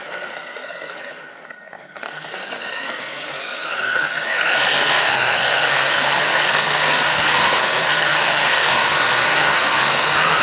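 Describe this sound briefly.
WLToys 124007 1/12-scale RC monster truck's brushless motor and geared drivetrain whining steadily as it drives over gravel.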